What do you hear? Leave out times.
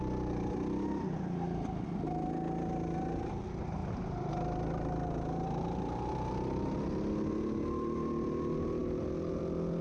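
Go-kart engine running hard under throttle.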